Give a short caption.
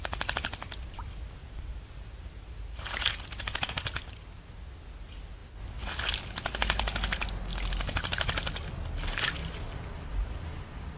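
American robin bathing in a shallow birdbath, beating its wings in the water in four bouts of rapid splashing with short pauses between them.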